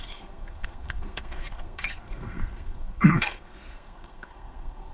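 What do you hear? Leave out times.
Light clinks and knocks of a spoon and tableware during a camp meal, a scatter of short sharp clicks.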